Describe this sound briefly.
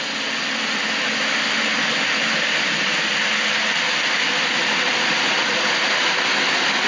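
N-scale model passenger train (AT&SF El Capitan) running along the track: a steady rushing rumble of wheels on rail with a faint motor hum.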